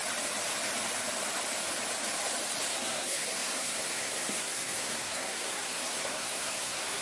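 A small waterfall cascading into a stream pool, a steady, even rush of splashing water.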